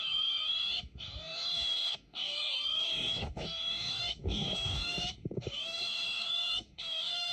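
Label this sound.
otter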